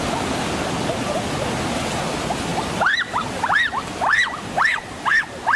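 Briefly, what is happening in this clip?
Rushing stream water over rocks, a steady rush.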